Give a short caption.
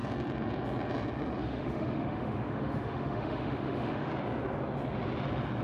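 Jet aircraft engine noise from a display jet flying past, a steady, even roar-like rush of sound with a faint shifting whine.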